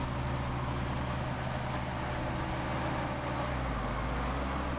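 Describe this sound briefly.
Diesel engine of a Case IH Quadtrac tracked tractor running steadily under load while pulling a disc harrow through stubble.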